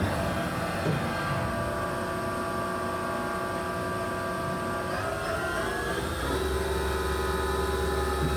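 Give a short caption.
Haas VF-9 vertical machining center running a program: its spindle and servo-driven axes give a steady mechanical whine made of several tones.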